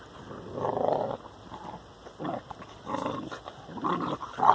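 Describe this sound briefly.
Two young Heidewachtel × English Pointer cross dogs growling at each other while play-fighting, in a run of short, rough growls.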